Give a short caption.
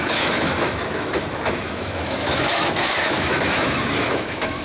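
Loaded covered hopper cars of a freight train rolling past close by, their steel wheels clattering steadily over the rail joints.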